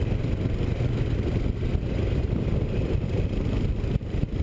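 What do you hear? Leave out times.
Honda CBX 250 Twister motorcycle riding along a street, its single-cylinder engine running steadily under heavy wind noise on a helmet-mounted microphone.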